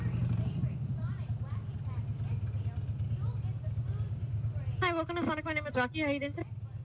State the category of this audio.
Sound effects > Vehicles